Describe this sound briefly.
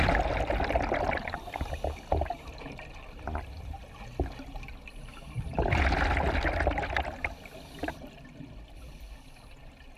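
Open-circuit scuba regulator exhaust recorded underwater.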